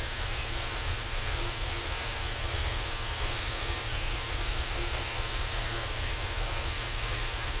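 Loud, steady hiss of static with a low electrical hum underneath, unchanging throughout.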